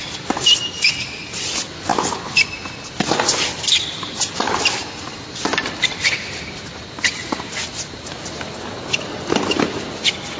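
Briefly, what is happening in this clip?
Tennis rally on a hard court.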